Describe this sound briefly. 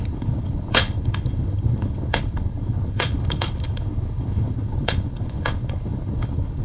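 Fire burning in a fireplace.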